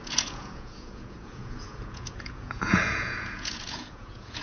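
A man breathing close to the microphone, with a longer, sigh-like exhale about three seconds in and a few short breaths around it.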